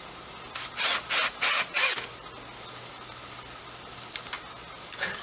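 Four short scrapes of wood rubbing on wood in quick succession, about a second in, followed by a couple of faint ticks.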